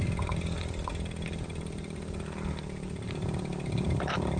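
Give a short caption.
A motor vehicle's engine passing.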